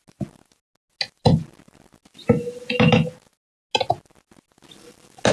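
Scattered knocks and clicks of hands handling a laptop's bottom cover on a desk and picking up a screwdriver to open it, with a brief ringing tone about three seconds in.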